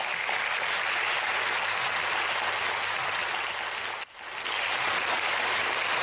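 Studio audience applauding, with a sudden brief break about four seconds in before the applause resumes.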